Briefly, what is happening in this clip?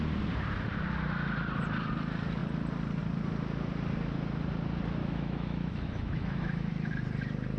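Racing kart engine under way at speed, heard from on board. Its pitch shifts a few times as the kart slows into corners and picks up again.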